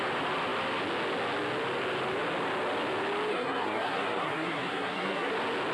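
A field of dirt late model race cars running at speed around the oval, their V8 engines blending into one steady, unbroken sound whose pitches drift up and down as cars come and go.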